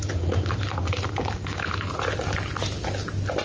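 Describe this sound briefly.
Hands squeezing and kneading thick lather and soaked Medicare White soap, making wet squelching and many small, irregular crackles and pops of foam.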